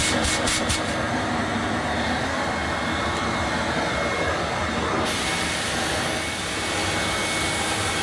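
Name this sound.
vacuum cleaner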